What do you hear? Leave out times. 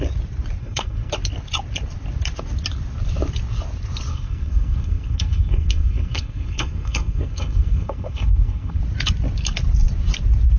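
Crunching and chewing of crispy egg-battered fried shrimp, many short crisp crunches scattered irregularly.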